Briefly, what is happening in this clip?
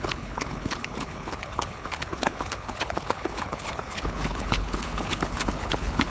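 Hoofbeats of ridden horses on a dirt farm track, an irregular run of sharp clicks.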